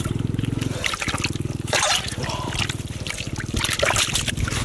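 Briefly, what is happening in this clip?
Muddy water trickling and splashing as hands dig and scoop in a small mud pit, with a few sharper splashes along the way.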